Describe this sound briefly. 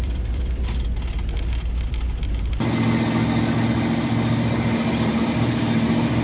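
Drag-race car engines revving and accelerating, the pitch climbing and dropping through gear changes.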